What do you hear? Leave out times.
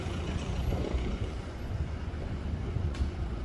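City street traffic.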